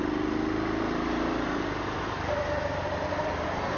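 Motorcycle engine pulling away and gathering speed, its note rising a little, under heavy wind rush on the chest-mounted GoPro's built-in microphone.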